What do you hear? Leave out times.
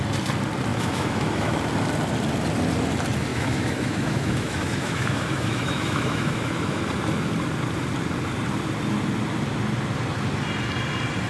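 Cars and motorbikes driving through a flooded street, their engines and tyres in shallow floodwater over a steady wash of traffic and wind noise.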